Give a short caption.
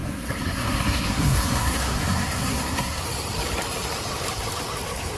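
Motor whine of radio-controlled crawler trucks driving in short, cut-together clips.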